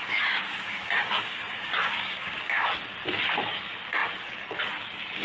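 Spatula scraping and turning soaked raw rice and masala in a wok, with about ten quick strokes, roughly one and a half a second, over a steady sizzle of frying.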